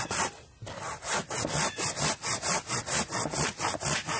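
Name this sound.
hand saw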